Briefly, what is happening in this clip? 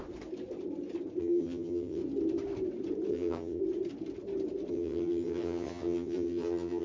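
Many domestic racing pigeons cooing at once in a small loft, a continuous overlapping chorus of low warbling coos. It is the courtship cooing of a flock during free pairing.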